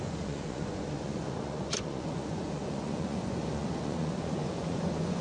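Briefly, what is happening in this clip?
Mercedes-Benz Actros 1844's V6 diesel engine pulling steadily under way, heard from inside the cab as a low drone that grows gradually louder.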